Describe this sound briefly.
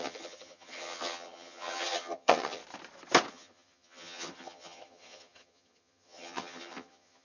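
Stacked metal film cans being slid and lifted by hand: scraping and clattering of the tin cans.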